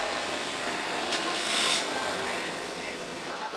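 Indistinct voices of several people talking at a distance, under a steady loud noise, with a short hissing burst a little under one and a half seconds in.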